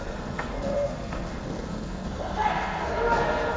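A voice calls out for about a second near the end over the hush of a large indoor arena crowd, with a few faint knocks before it.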